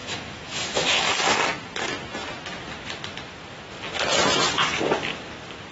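Two short bursts of rustling and crinkling, about half a second in and again about three and a half seconds in, with a few light clicks between: packaging being handled.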